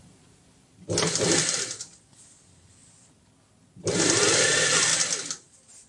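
Industrial sewing machine stitching a seam in two short runs, one about a second long and a second about a second and a half long, with a pause between them.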